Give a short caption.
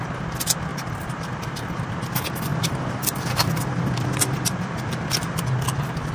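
Cooked crab shells and legs cracking and snapping as they are pulled apart by hand, a run of irregular sharp clicks over a steady low hum.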